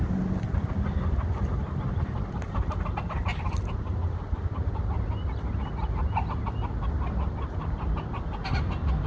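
A flock of feral chickens clucking in runs of short repeated notes, over a steady low hum.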